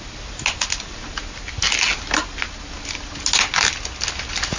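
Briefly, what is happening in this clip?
Plastic shrink wrap being peeled off a CD mediabook, crinkling and crackling in irregular bursts.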